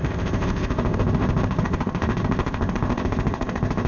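Helicopter in flight heard from inside the cabin: a rapid, even beat of rotor-blade chop over a constant low engine hum.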